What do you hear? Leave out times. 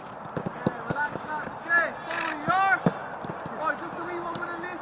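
Footballs being kicked and passed on a grass training pitch: sharp, irregular thuds of boot on ball, with players' short shouted calls coming and going.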